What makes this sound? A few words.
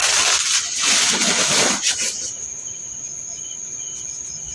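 paper wrapping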